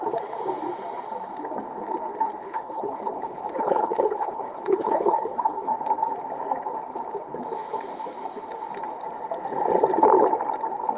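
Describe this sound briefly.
Muffled underwater sound through the camera housing: a scuba diver's regulator breathing.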